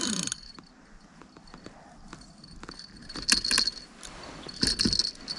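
Small bite bell on a fishing rod tinkling in short jingles, twice, about three and a half and five seconds in, over a thin steady high ring, as a fish tugs at the line.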